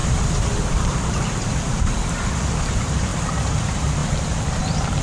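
Outdoor riverbank ambience: wind rumbling on the microphone over a steady high hiss, with a few faint short chirps and one brief knock about two seconds in.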